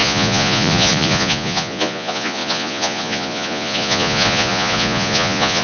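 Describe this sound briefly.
Quarter-sized hailstones coming down with rain: a steady hiss broken by many sharp cracks and knocks as single stones strike the ground and hard surfaces.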